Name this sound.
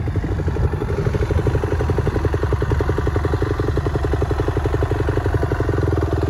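motorcycle engine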